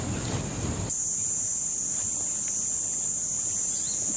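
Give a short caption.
Steady high-pitched insect drone.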